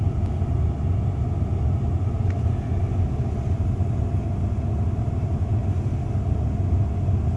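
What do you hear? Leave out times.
A vehicle engine running with a steady low rumble, with a few sharp clicks scattered through it.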